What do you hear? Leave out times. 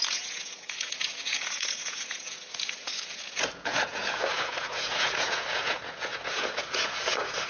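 Thick origami paper crinkling and rustling in irregular crackles as hands fold and press a densely pre-creased sheet into its twist pattern.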